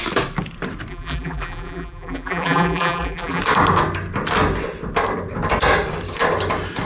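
A compression ring and nut being fitted by hand onto a copper pipe: a run of small metallic clicks and rattles. They grow busier and louder about two and a half seconds in.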